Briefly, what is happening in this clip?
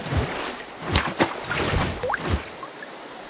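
Water splashing and dripping.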